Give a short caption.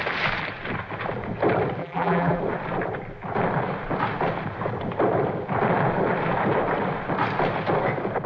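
Rockslide: a continuous rumble of rocks and earth sliding down a hillside.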